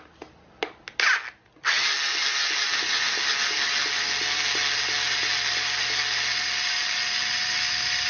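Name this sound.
cordless screwdriver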